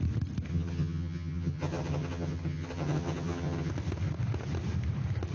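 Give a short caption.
Fireworks going off in rapid succession: continuous crackling and popping over a heavy low rumble.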